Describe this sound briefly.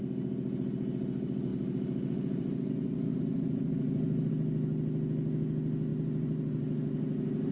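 Western Star truck's Cummins ISX engine on the Jake brake, a loud, steady, deep drone as the engine compression brake slows the loaded double rig, heard from inside the cab.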